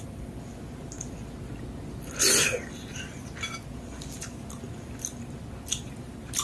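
Soft eating sounds: faint chewing and a few light clicks of chopsticks against the dishes, with one short, loud breathy sound from the eater about two seconds in.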